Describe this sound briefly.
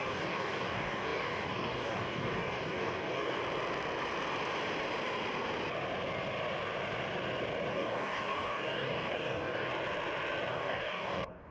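Loud, steady jet noise from an F-35 Lightning II's single F135 turbofan as the fighter flies low past the crowd.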